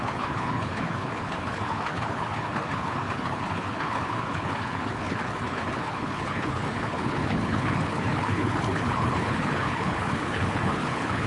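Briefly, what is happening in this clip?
Model train running on the layout's track.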